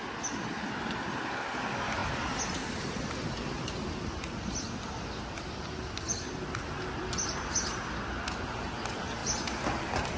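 Steady road and traffic noise from vehicles.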